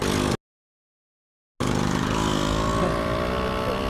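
Kawasaki Z250 motorcycle engine pulling away, its pitch rising steadily and then levelling off. The sound drops out to complete silence for about a second shortly after the start.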